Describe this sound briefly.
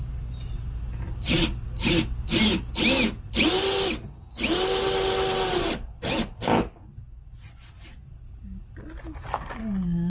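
Cordless drill driving wood screws into a thick pine board: a few short trigger bursts.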